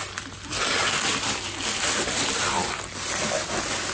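Plastic mailer bag crinkling and rustling as it is pulled and torn open by hand, with one sharp crackle about a second in.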